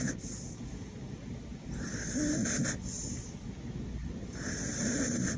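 A small white shaggy dog snoring in its sleep: three snores about two and a half seconds apart, each a raspy breath ending in a brief low rattle.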